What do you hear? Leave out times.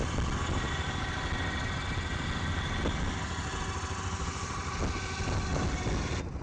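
Quad bike (ATV) engines running loudly close by, a steady engine note with a heavy low rumble, swelling louder at times as quads work through the mud.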